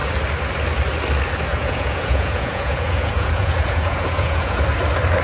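HO scale model freight cars rolling past on sectional track, with a steady rumble and hiss of wheels on the rails.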